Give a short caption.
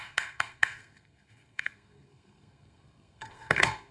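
Plastic toy strawberry halves being rubbed together and pulled apart.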